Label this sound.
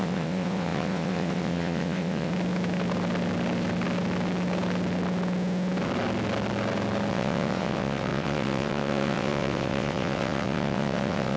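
boat engine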